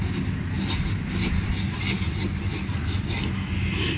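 Pencil scratching on a paper worksheet as a child draws, in short, faint strokes.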